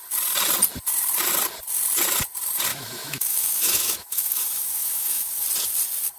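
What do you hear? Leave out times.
Turning tool cutting a spinning glued-up wood blank on a wood lathe.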